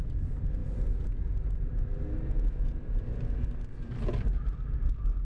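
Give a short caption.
Car engine running under throttle with a heavy low rumble of road and wind noise, heard from inside the cabin.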